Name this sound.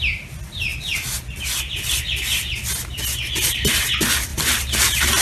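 paintbrush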